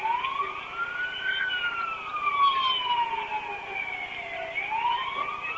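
Police siren on a slow wail: its pitch rises for about a second and a half, falls slowly for about three seconds, then starts rising again near the end.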